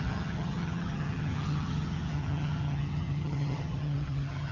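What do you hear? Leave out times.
An unseen engine running steadily with a low, even drone and a hiss above it.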